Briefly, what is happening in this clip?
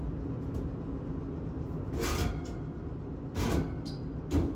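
Furnace running with a steady low hum while its sheet-metal access panel is fitted back on, clanking.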